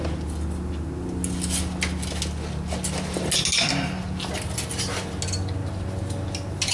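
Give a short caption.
Metal hand tools, a wrench and a screwdriver, clicking and clinking against the valve adjusting nut and rocker gear of an air-cooled VW engine as the nut is tightened.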